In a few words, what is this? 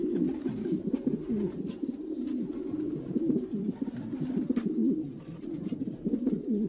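pigeon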